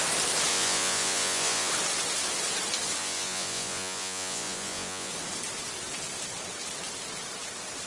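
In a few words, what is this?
rain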